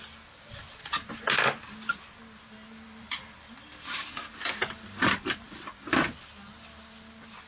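Knocks and clunks of the red plastic housing of an Eta Neptun Trio vacuum cleaner being handled as its switch wiring is fitted and the top cover is set back onto the body. About a dozen separate knocks, the loudest about a second in and just before six seconds in.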